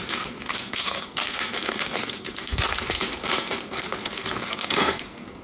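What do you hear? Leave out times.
Foil wrapper of a Topps Stadium Club Chrome trading-card pack crinkling and tearing as it is opened by hand, a dense run of sharp crackles with a couple of short pauses.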